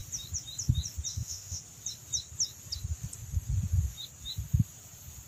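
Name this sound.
bird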